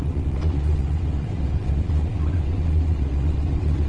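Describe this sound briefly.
Bus engine running with a steady low rumble, heard from inside the passenger cabin.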